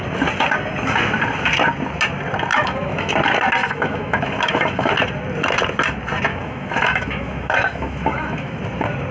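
Irregular clicks, knocks and scrapes of a mixer grinder being taken apart by hand: a screwdriver working inside the plastic housing and the motor being lifted out of it.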